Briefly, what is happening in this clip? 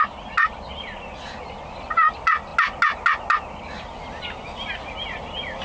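Merriam's wild turkey toms gobbling again and again, each gobble a fast rattling burst.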